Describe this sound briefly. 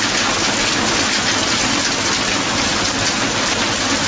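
Hail mixed with rain hitting hard ground: a dense, steady patter of many small impacts.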